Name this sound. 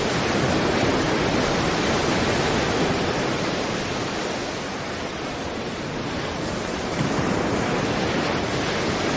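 ocean waves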